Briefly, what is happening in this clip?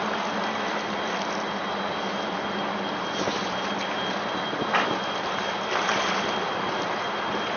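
Steady rushing noise of fast-flowing river floodwater over a submerged riverside walkway, with a faint steady high tone above it.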